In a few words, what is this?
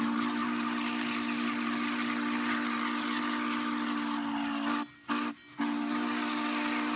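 steam whistle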